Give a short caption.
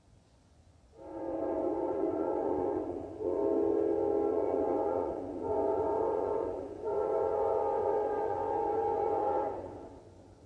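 Amtrak passenger train's multi-chime locomotive horn sounding four blasts: long, long, short, long. This is the standard grade-crossing signal for an approaching train.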